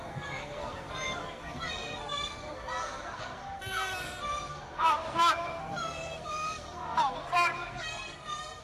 Sec., Zhongxiao E. Rd., Taipei City - Election Parade
Traffic Sound, Election Parade
Zoom H4n + Rode NT4
Taipei City, Taiwan, 13 January, 12:39